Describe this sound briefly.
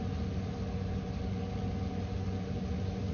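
A steady mechanical hum of a kitchen appliance.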